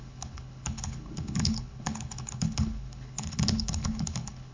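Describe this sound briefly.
Typing on a computer keyboard: runs of rapid key clicks with a few short pauses between them, over a steady low hum.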